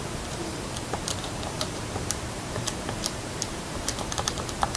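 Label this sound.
calculator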